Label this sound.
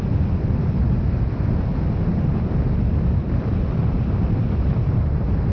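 wind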